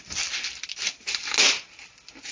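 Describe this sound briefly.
Foam wrap and plastic packing tape being pulled, torn and crinkled by hand.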